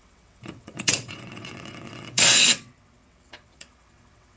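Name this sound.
contactor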